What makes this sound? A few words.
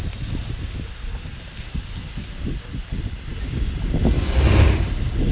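wind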